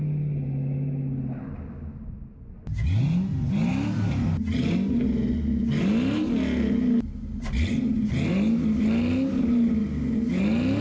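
A square-body C10 pickup's 5.3 LS V8 through a 3-inch dual exhaust with headers, X-pipe, resonator and Flowmaster Super 10 mufflers. It idles steadily at first, then is revved in a string of quick blips, the exhaust note rising and falling with each.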